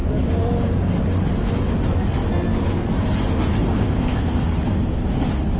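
Nissan pickup truck driving along a rough dirt lane, heard from on board: a steady, loud rumble of engine and road.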